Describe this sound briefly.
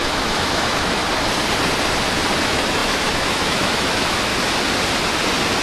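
Waterfall rushing: a loud, steady wash of falling water that never lets up.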